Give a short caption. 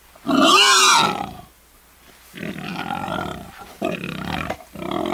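Warthog calling.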